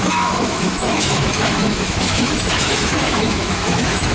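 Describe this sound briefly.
Pneumatic LED bulb assembly machine running.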